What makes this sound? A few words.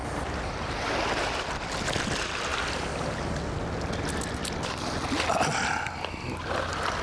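waves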